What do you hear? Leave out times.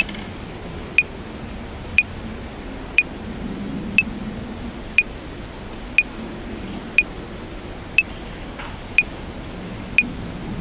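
Metronome clicking at 60 beats per minute.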